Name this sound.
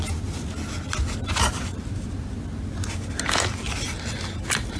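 rivet gun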